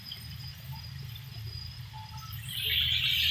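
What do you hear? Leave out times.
A low steady rumble with faint scattered chirps.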